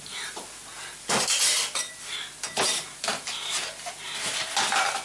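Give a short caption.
Kitchen clatter: pots, lids, a kettle and crockery being handled, with irregular knocks and clinks, several of them sharp and loud.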